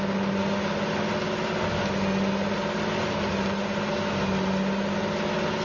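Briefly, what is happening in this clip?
John Deere 8360R tractor's six-cylinder diesel running steadily under load, driving an Eschlböck Biber 84 wood chipper that is chipping brush and blowing the chips into a trailer. A steady drone.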